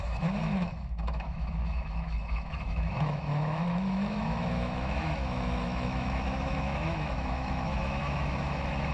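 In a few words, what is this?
race car engine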